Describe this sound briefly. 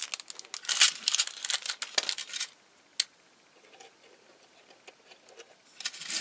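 Small metal embellishments clinking and crinkly plastic packaging rustling as they are handled, in several irregular bursts with a sharp click or two between them.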